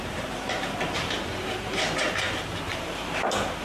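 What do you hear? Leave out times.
Small clicks and knocks of metal cannon-carriage parts being handled and fitted together by hand, irregular.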